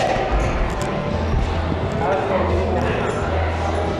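Indistinct voices echoing in a large indoor climbing gym, with a few dull thuds of hands and shoes against the wall and holds close to the microphone.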